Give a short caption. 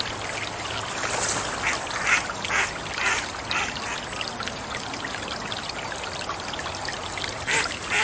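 Mallards quacking in several runs of rapid calls, over a steady rush of water.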